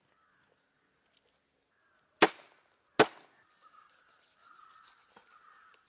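Two loud, sharp knife chops, a little under a second apart, as the head of a large catla fish is cut off on a wooden board, followed by quieter cutting sounds.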